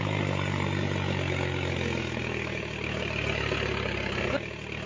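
Tractor engine running steadily with a low, even note, dropping a little in level about four and a half seconds in.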